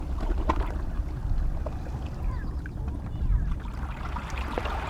tuman, Keelung - Waves
Sea water between the rocks, Sony PCM D50